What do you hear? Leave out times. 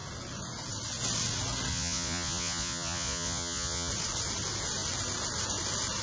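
Automatic rollover car wash running, its rotating brushes scrubbing a car under water spray: a steady rush of spray and brush noise.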